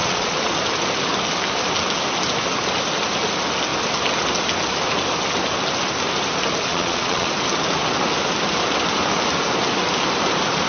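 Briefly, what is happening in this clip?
Steady rain falling, a constant hiss sprinkled with small drop ticks.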